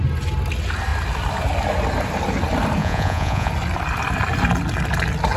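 Buffalo milk poured from a metal pail into a steel pot, a steady splashing stream that starts about half a second in and stops just before the end.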